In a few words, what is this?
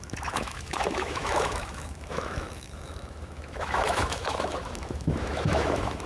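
boat hull water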